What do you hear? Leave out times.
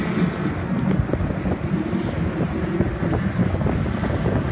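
A pack of British Touring Car Championship racing cars running hard past the trackside, their turbocharged two-litre four-cylinder engines blending into one continuous engine noise whose pitches rise and fall as cars pass and change gear. A little wind on the microphone.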